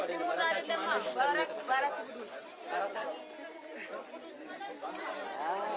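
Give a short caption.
A group of children chattering, many voices talking at once and overlapping, with no single speaker standing out.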